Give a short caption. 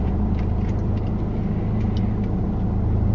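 Steady low drone of a car's engine running at idle, heard from inside the cabin, with faint chewing and small clicks of utensils or food now and then.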